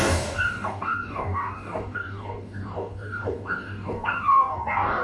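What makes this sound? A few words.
dog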